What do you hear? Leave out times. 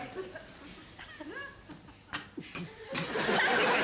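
Sitcom studio audience laughing.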